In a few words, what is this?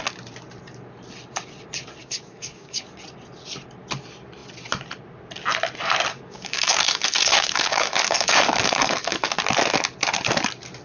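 card pack wrapper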